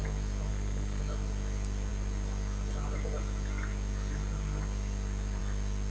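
Steady electrical mains hum with its overtones, with two faint clicks about a second apart.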